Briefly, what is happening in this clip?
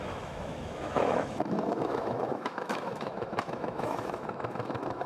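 Skateboard wheels rolling over asphalt and concrete, broken by sharp wooden clacks of the board popping and landing as tricks are done.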